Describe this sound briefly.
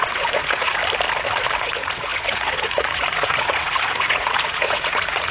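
Mountain valley stream running steadily, a dense, unbroken trickling and splashing of water.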